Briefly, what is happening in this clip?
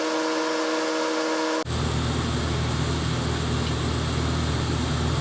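TIG welder at work while a steel shaft is built up with weld: a steady, loud hum and hiss from the welding machine and arc.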